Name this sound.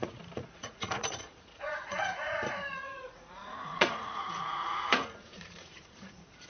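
rooster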